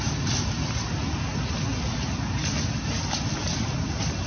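Steady outdoor background noise: a low rumble with hiss.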